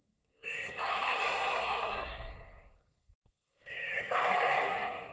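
A person's heavy breathing in sleep: two long, sighing breaths of about two seconds each, the second starting about three and a half seconds in.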